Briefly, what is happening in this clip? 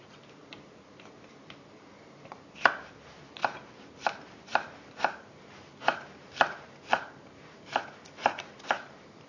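Chef's knife cutting carrot into matchsticks on a wooden cutting board.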